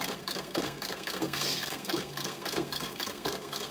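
Singer sewing machine running steadily, stitching a fur trim strip onto a sheepskin vest: a rapid, even clatter of the needle mechanism over a low hum.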